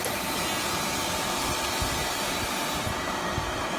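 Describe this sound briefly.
Rotary cup filling and sealing machine running on a test after its lifting rods were lowered to their lowest setting: a steady mechanical running noise.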